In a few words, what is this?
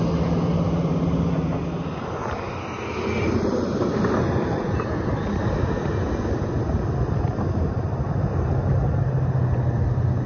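bulldozer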